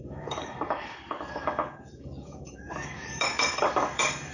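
Metal spoon clinking and scraping against a plate while eating, with a cluster of sharper clinks near the end.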